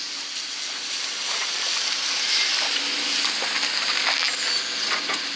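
Jeep Wrangler driving slowly up across grass and pulling to a stop close by, its engine running, the sound growing louder as it nears. About four and a half seconds in there is a sudden loud noise lasting about half a second as it stops.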